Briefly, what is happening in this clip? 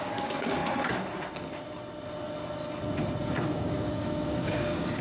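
Commercial spiral mixer kneading bread dough. The motor runs with a steady whine while the hook slaps and knocks the dough against the turning steel bowl.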